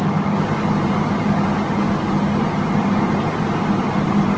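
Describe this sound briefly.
Steady mechanical hum of a motorized rotating display turntable, even and unbroken throughout.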